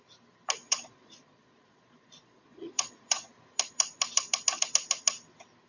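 Typing on a computer keyboard: a few separate keystrokes, then a quick run of about a dozen near the end.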